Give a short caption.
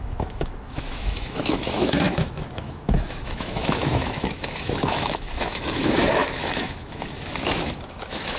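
Gloved hands rummaging through a dumpster of packaged goods: irregular rustling, crinkling and clattering of cardboard boxes and plastic containers being shifted, with a few sharper knocks.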